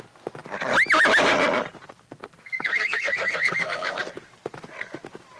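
Horse whinnying twice: a short wavering neigh about half a second in and a longer, quavering one about two and a half seconds in, with clicking hoof steps between.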